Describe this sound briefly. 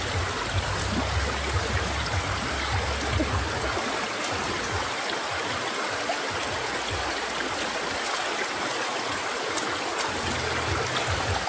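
Shallow stream running and trickling over rocks.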